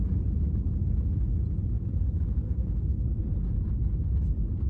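Jet airliner's landing roll just after touchdown, heard from inside the cabin: a loud, steady low rumble.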